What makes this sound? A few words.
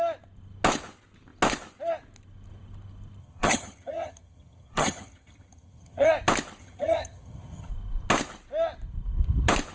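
gunshot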